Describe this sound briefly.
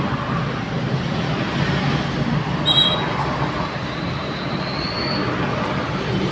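Steady traffic noise from a nearby road.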